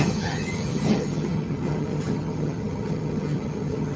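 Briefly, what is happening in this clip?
A 1990 LiAZ-677M city bus on the move, heard from inside at the front of the cabin: the steady drone of its V8 engine and running gear.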